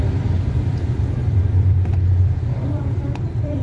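A steady low rumble with faint voices under it and a few light clicks, about one a second.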